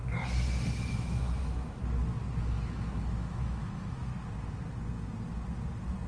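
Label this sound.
breathing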